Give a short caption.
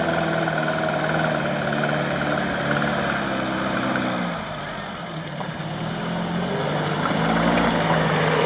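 UAZ-469 engine working hard in low gear through deep mud, its pitch dropping and rising with the throttle.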